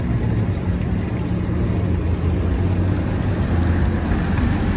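Water gushing from a sheared fire hydrant and raining down around it: a steady rushing hiss over a deep, continuous rumble.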